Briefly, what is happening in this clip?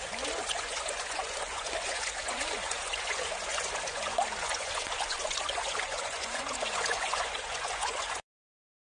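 Steady rush of falling and flowing water, an even hiss with no deep rumble, with a couple of faint sharp ticks.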